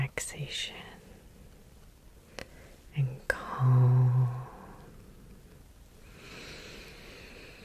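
A woman's soft, low voice making short steady hums: two brief ones at the start and a longer one about three and a half seconds in, with a few sharp clicks between them and a faint breathy whisper near the end.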